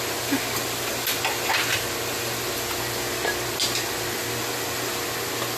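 A spoon clinking several times in quick short knocks as spices are measured out and added to the pan, over a steady low hum.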